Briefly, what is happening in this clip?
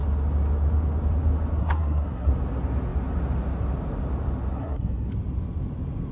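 Steady low rumble inside a car's cabin: engine and road noise.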